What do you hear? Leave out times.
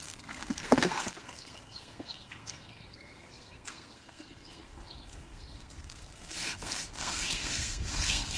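Hands rubbing coarse salt into the scaly skin of a large whole fish, an uneven gritty rubbing in irregular strokes.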